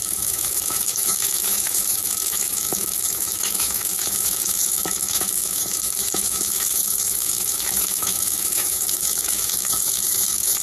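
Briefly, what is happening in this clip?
Salmon fillet frying in hot oil in a cast-iron skillet: a steady sizzle dotted with small crackles and pops of spitting oil.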